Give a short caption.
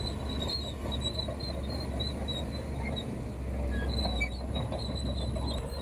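Crawler bulldozers' diesel engines running steadily under load while pushing dirt and rock, with the steel tracks squealing. The first machine is a Shantui; after a cut it is a Caterpillar D3K2.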